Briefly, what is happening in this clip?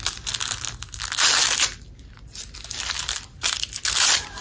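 Paper backing being torn away in a few short rips from fringe stitched to a dress, with soft rustling of paper and fabric between them.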